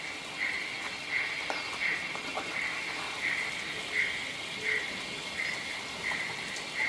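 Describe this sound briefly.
Sound-decoder steam chuff from a 009-gauge model steam locomotive's small onboard speaker.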